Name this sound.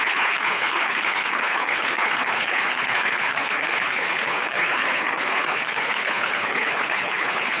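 applause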